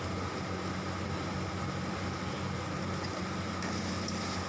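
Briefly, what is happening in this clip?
Minced-meat patties frying in oil in a wok, a steady sizzle over a low hum.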